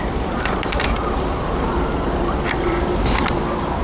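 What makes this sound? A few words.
room tone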